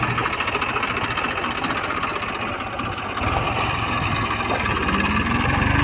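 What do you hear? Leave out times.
Massey Ferguson 241 DI tractor's three-cylinder diesel engine running under load in deep wet mud, its note rising and falling several times as the driver works the throttle.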